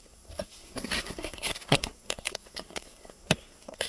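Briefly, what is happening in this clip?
Irregular handling noises: sharp clicks and knocks.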